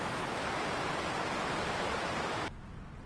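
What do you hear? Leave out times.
Fast mountain stream rushing steadily over rocks, a constant roar of white water.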